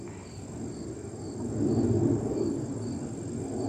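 Insects trilling steadily in the background, a thin high tone with faint regular pulses. Over it a low rustling noise swells about two seconds in and then eases.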